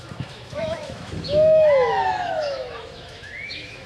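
Hoofbeats of a loping horse on soft arena dirt, then about two seconds in a loud drawn-out call that rises briefly and slides down in pitch, with shorter rising calls near the end.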